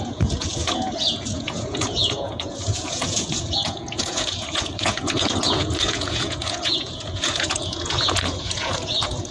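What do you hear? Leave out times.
A litter of kittens eating wet meat and broth from plastic plates: faint wet chewing, lapping and smacking, with many small irregular clicks.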